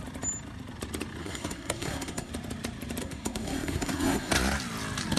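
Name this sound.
motorcycle engine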